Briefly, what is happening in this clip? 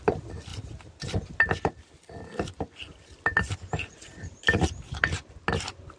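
Wooden pestle pounding and tossing shredded green papaya for som tam in a mortar.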